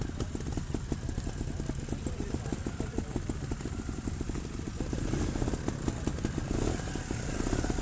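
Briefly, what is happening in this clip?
Trials motorcycle engine running steadily, a fast even firing beat over a low rumble.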